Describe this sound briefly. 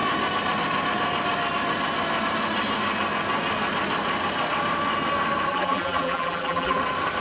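Wilton 2035 geared-head floor drill press running with no load, a steady motor-and-gear whine.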